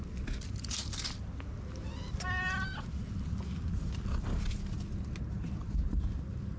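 A kitten gives one short, high mew about two seconds in, with brief rustling before it. Near the end come two dull thumps, the loudest sounds here.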